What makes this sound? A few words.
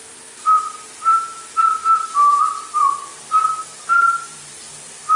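whistling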